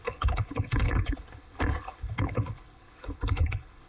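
Typing on a computer keyboard: irregular key clicks in short quick bursts.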